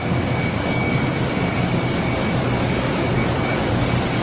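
Steady machinery noise in a ship's engine room: the slow-speed two-stroke main diesel engine running, with the auxiliary pumps. It is a constant rush with a low hum and a few steady high whines above it.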